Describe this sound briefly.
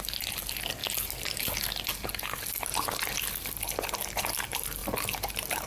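A dog biting and chewing a homemade carob cookie sandwich.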